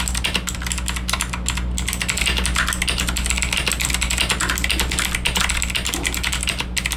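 Fast typing on an Aula Solakaka SK961 compact mechanical keyboard: a continuous rapid clatter of key clicks, many strokes a second.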